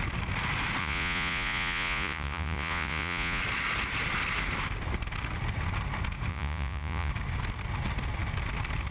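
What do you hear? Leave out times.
Wind rushing at the aircraft's open door.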